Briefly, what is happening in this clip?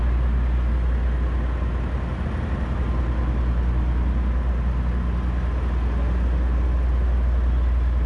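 Diesel engines of heavy construction machinery running with a steady low rumble.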